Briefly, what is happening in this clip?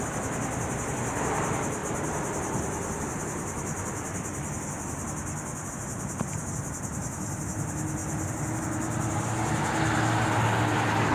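Steady, high-pitched insect chirring throughout.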